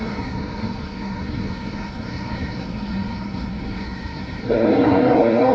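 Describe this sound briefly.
Locomotive air horn sounding two chord blasts.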